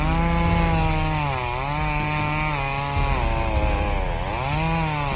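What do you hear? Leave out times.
Chainsaw engine running at high revs, its pitch dipping and rising again several times.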